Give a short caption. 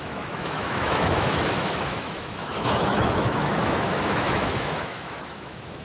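Small surf breaking and washing up a sandy beach.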